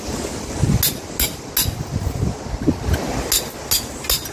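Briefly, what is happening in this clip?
Hammer striking a thin plugging chisel to rake old mortar out of brick joints by hand: sharp metallic strikes in irregular runs, often several in quick succession, with short pauses between.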